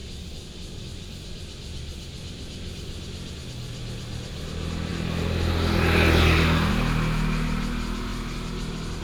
竹21鄉道, Guanxi Township - Cicadas and Birds
Cicadas and Birds sound, Traffic sound, Binaural recordings, Sony PCM D100+ Soundman OKM II
Guanxi Township, 竹21鄉道40-2號